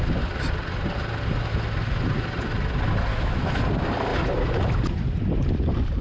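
Steady wind buffeting the microphone aboard an offshore fishing boat, over the rush of the sea and the boat.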